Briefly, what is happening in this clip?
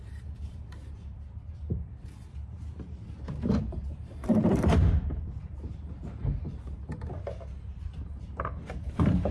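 Handling knocks and clunks as a tape-wrapped handlebar is fitted back onto a Stihl chainsaw on a truck tailgate.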